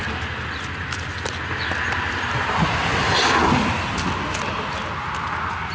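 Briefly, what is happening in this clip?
Tarot deck being shuffled by hand, cards giving scattered light clicks and taps throughout, over a low outdoor background with a few soft swells of noise.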